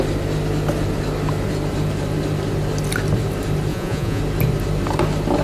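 Cream poured from a carton into a glass mug of cocoa: a faint liquid pour, with a few light clicks from handling the carton and mug, over a steady low hum.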